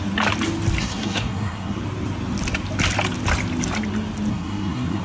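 Clear plastic water bottle with a flip-top lid being handled by a toddler: a scatter of light plastic clicks and taps, with a denser cluster about three seconds in, over a steady low hum.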